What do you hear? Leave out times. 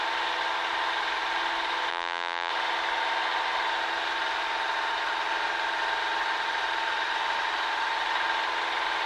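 Cessna 140A's single piston engine and propeller droning steadily in the cockpit, an even hum with a strong tone near 1 kHz and little bass.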